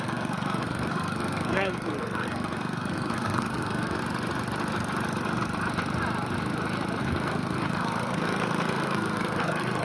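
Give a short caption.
Small motorcycle engine running a homemade propeller rig, with the propeller churning and splashing the water.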